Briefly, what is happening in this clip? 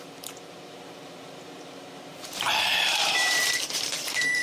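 Wet smacking and sucking clicks as snack seasoning powder is licked off fingers.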